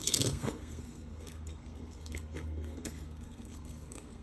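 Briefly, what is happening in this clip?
Biting into and chewing crispy fried chicken close to the microphone: scattered crunches.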